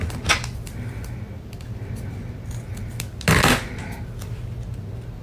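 Scissors cutting a strip of foam tape in half: a small click about half a second in, then two sharp snips in quick succession about three and a half seconds in.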